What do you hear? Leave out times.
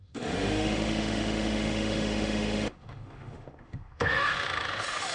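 Electric miter saw cutting lumber.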